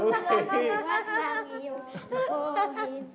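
Several people talking and laughing over one another, with a brief lull near the end.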